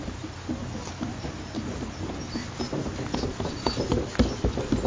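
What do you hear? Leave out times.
Footsteps knocking on the wooden plank deck of a suspension footbridge.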